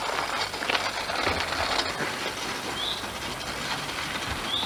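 Footsteps and the small wheels of a dog's wheelchair cart crunching and rattling along a gravel driveway.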